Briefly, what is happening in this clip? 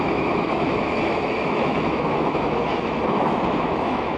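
A Baltiets metro train pulling out of the station and running off along the platform: a loud, steady rushing rumble of wheels and running gear.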